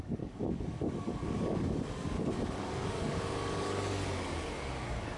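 Exhaust note of a Subaru Legacy Touring Wagon 2.0GT's turbocharged flat-four engine. The engine is free-revved in a few short blips, then runs at a steady note whose pitch eases down near the end.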